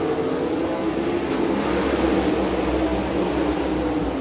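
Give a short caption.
Sprint cars' 410-cubic-inch V8 engines running hard around a dirt oval during a heat race.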